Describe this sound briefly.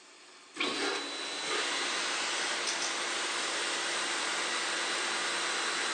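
Reverse osmosis system's pumps starting.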